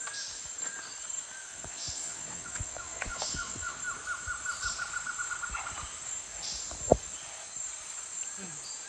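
Tropical forest ambience: a steady high-pitched insect drone, with a bird's rapid trill lasting a couple of seconds near the middle. Scattered faint ticks and one sharp click about seven seconds in.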